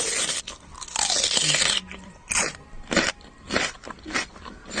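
Fizzy soda being poured from a large plastic bottle into a glass: a loud fizzing hiss in two longer pours, the second about a second long, then several short bursts of fizz and crackle.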